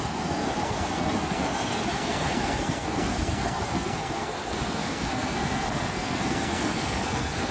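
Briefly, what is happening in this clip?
Ocean surf breaking and washing up the shore in a steady rush, with wind rumbling on the microphone.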